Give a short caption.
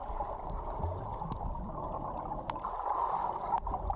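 Water sound picked up by a camera held underwater: a steady, muffled gurgling wash with irregular low rumbles.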